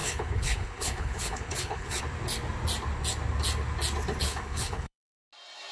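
Ratchet wrench working the 15 mm strut-tower nuts loose, clicking in an even rhythm of about three strokes a second. It cuts off suddenly about four and a half seconds in.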